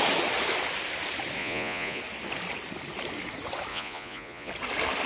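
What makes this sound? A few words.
ocean waves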